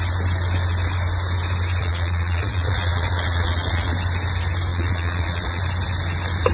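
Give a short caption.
Beef strips, garlic and bok choy sizzling on a griddle pan over a camp stove: a steady hiss with a low hum beneath and a few light clicks.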